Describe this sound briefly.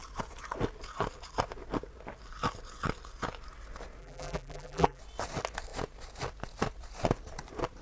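Crunching and biting of soft, snowy freezer frost ice being eaten, picked up close by a clip-on microphone: dense, irregular crackly crunches that keep going throughout.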